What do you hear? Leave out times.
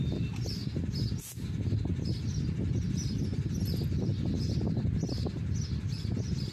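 Oxy-fuel cutting torch hissing as it cuts steel plate.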